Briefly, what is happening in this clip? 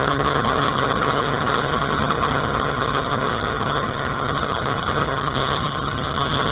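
Bumoto Regnum maxi-scooter running on the road.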